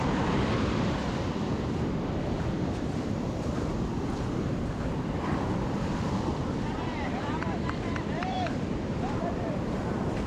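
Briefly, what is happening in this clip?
Rough monsoon-season sea surf breaking and washing up a sandy beach at close range, with wind buffeting the microphone.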